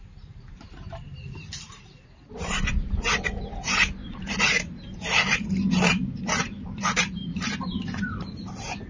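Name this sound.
scraping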